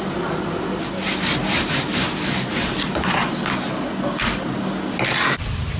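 Kitchen handling sounds: faint taps and clicks of dough and utensils over a low steady hum, with one sharp knock about four and a half seconds in.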